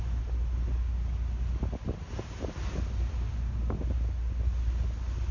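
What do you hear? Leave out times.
Wind buffeting the microphone on the deck of a car ferry under way, a heavy low rumble with constant gusty crackle, over the rush of the sea.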